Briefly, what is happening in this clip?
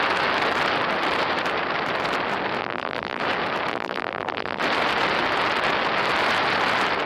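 Rushing airflow buffeting the microphone of a camera on a paraglider in flight.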